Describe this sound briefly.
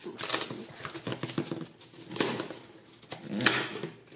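Cardboard shipping box being torn open by hand along its perforated top panel: scratching and rustling of cardboard, broken by several sharp ripping bursts.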